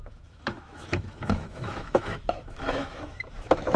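A Mercedes W211's plastic lower engine cover (undertray) being pulled free of the car's underbody. It scrapes and rubs against the chassis, with a scatter of irregular knocks and clicks that grow busier near the end.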